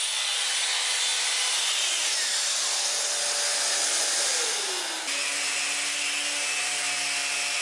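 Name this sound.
power tools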